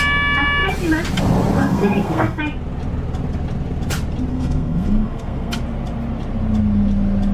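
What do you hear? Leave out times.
Diesel city bus engine running, heard from inside the cabin as the bus pulls away and drives on.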